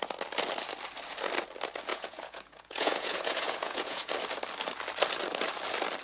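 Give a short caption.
Crinkling and rustling of wrappings as sugared-almond wedding favours are handled.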